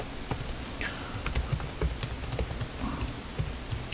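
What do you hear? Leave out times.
Typing on a computer keyboard: irregular runs of keystroke clicks, fairly quiet.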